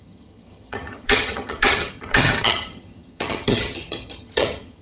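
Kitchen clatter from a metal pot being handled and set on the stove: a run of about eight sharp knocks and clanks over three or four seconds, some with a brief metallic ring.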